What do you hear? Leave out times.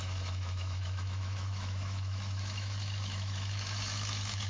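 A heavy truck's engine running steadily with a deep hum.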